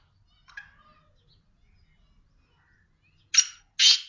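Black francolin calling: a faint short chirp near the start, then three loud, harsh, rasping notes in quick succession from about three and a half seconds in.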